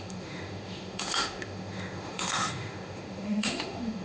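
A steel spoon clinking and scraping against a small steel bowl as curd is scooped out onto flour in a steel plate. There are several separate sharp clinks, the loudest near the end with a short metallic ring.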